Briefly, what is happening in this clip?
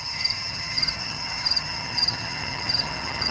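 Night insect chorus: crickets trilling steadily in several high pitches, with a regular pulsing chirp.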